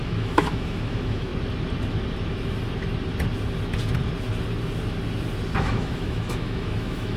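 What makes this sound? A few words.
pump motor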